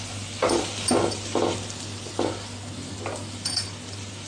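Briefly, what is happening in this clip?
Chopped garlic sizzling gently in melted butter in a non-stick kadai while a spatula stirs it, with several short scrapes across the pan. It is being sautéed, not browned.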